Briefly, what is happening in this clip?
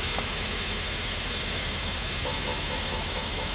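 Freight train of tank cars rolling past.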